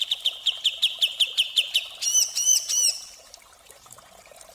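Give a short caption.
Grey-cheeked bulbul (cucak jenggot) singing in the harsh 'mbeset' style.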